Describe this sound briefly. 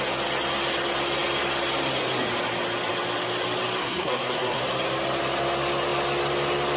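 Miniature belt-driven wheat thresher running steadily, its small motor and drum humming as it blows out straw and chaff.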